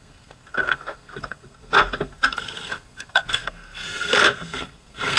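Bosch 18V cordless impact driver running bolts into a car's underbody reinforcement plate in short bursts, the two longest about half a second each near the end, with clicks and clinks of bolts and tools in between.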